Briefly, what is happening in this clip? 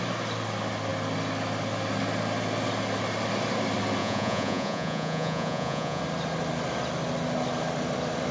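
Valtra T191 tractor's six-cylinder diesel engine running steadily while working the mud in a flooded paddy field.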